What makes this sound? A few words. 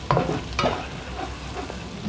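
frying pan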